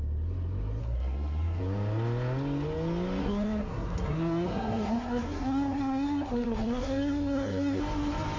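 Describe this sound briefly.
Car engine revving hard on track.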